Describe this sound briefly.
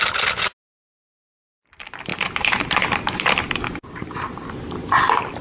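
Ice cubes rattling in a plastic iced-coffee cup as it is shaken.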